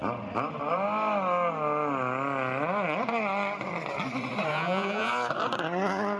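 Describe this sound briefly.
Rally car engine revving up and down over and over as the car spins donuts.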